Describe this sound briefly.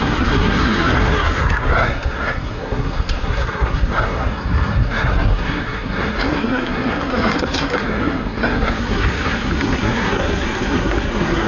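Wind buffeting the microphone over the rumble of knobby tyres on a dirt trail during a fast downhill mountain bike run, with occasional sharp knocks and rattles from the bike.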